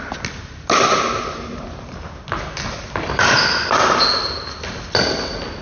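Pickleball rally: paddles hitting a plastic pickleball, about eight sharp hollow pocks at an uneven pace, each ringing briefly in a large echoing hall. A few short high squeaks come in the second half.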